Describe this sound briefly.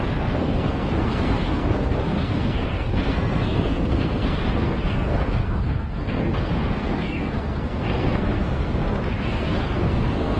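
Loud, steady wind noise buffeting the microphone of a camera on a moving dirt bike, with the Honda CRF250 Rally's engine running beneath it.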